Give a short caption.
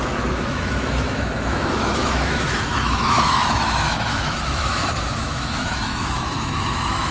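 Eufy G30 robot vacuum running, a steady whir from its suction motor and brushes.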